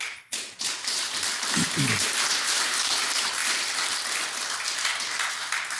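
Audience applause: a few scattered claps that quickly fill in to steady clapping from a crowd, with one voice calling out in cheer about one and a half seconds in, tapering off near the end.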